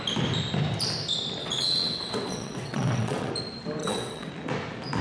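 Basketball game play in a gym: many short, high squeaks of sneakers on the court floor, with a basketball thudding on the floor a few times.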